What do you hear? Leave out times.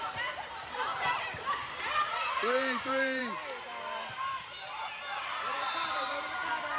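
Indoor volleyball rally: the ball being struck and hitting the hardwood court in sharp knocks, amid players and spectators shouting and calling out, echoing around a large gym.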